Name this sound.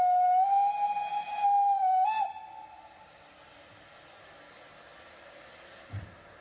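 steam whistle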